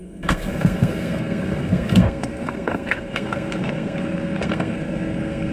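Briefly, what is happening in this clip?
A steady mechanical hum from an appliance running.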